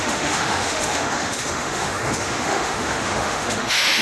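Torrential storm rain pouring down in a dense, steady hiss. About four seconds in it switches abruptly to a brighter, harsher rush of rain.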